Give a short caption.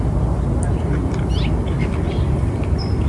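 Someone quietly chewing food close to a microphone, over a steady low background rumble.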